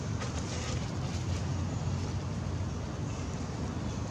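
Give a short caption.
Steady low rumble of wind buffeting the microphone, with a few faint short crackles.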